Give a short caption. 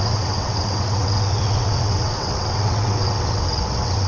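Evening chorus of crickets: a steady, high-pitched trilling.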